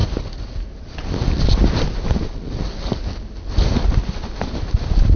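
Handling noise from a handheld phone being moved about: irregular low bumps, rubbing and scattered clicks, as fingers shift against the phone near its microphone.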